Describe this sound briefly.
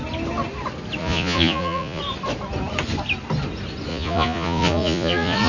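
Free-range native chickens clucking, many short calls from several birds overlapping.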